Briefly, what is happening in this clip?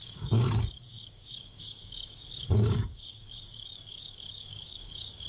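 Male lion roaring: one long moaning roar falling in pitch.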